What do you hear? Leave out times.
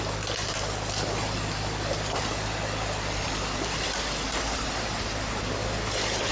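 A New Holland mini excavator's engine running steadily while its bucket tears into a beaver dam, with sticks and branches cracking and snapping in clusters.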